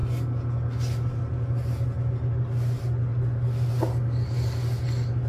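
A domestic cat purring, a steady low rumble, while being brushed, with soft swishes of the bristle brush through its fur about once or twice a second. A short squeak about four seconds in.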